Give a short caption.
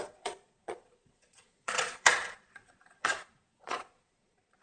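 Irregular plastic and metal clicks and knocks as hands handle a laptop's bottom cover and a 2.5-inch hard drive in its bay.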